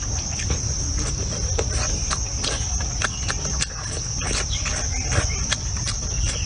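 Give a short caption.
A steady high-pitched insect chorus, with close-up chewing and eating, many small clicks scattered throughout.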